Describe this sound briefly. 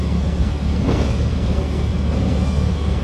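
KiHa 120 diesel railcar running along the line, its engine drone and wheel clicks over the rail joints heard throughout.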